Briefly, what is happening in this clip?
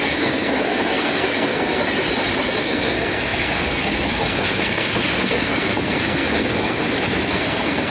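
Freight train's tank cars and covered hoppers rolling past, their steel wheels making a steady rumble on the rails.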